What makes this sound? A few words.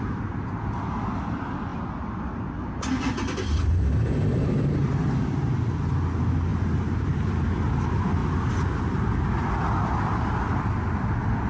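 car engine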